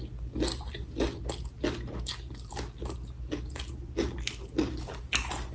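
A person chewing crunchy food, with faint short crunches about twice a second over a steady low hum.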